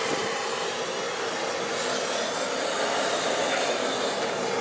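Propane burner under the brew kettle running flat out: a steady, loud roar with a hum.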